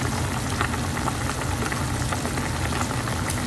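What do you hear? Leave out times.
Clear moringa-leaf soup at a rolling boil in a stainless saucepan: steady bubbling with a constant crackle of popping bubbles.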